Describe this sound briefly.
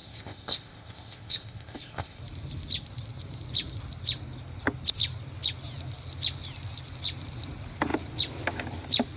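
Baya weavers chattering.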